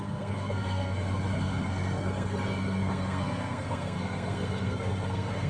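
Caterpillar D6R XL bulldozer's diesel engine running with a steady, even drone.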